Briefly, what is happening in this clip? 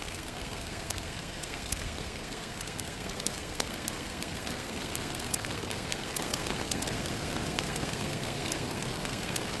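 Steady rain falling on a window pane, with a wood fire crackling in scattered sharp pops.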